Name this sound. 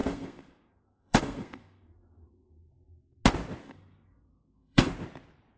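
gunshot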